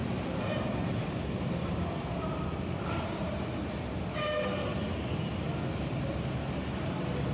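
Steady low background noise of distant road traffic, with one brief faint horn toot about four and a half seconds in.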